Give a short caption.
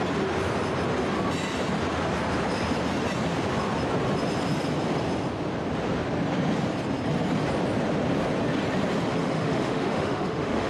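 Freight cars of a long mixed freight train rolling past at speed: a steady, loud rumble of steel wheels on rail, with rhythmic clicking as the wheels cross rail joints.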